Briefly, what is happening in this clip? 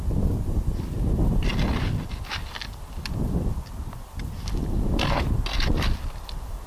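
Clusters of scraping and rattling as stony, pebbly soil is scraped and dug by hand to recover a metal-detector target, over a steady low rumble of wind on the microphone.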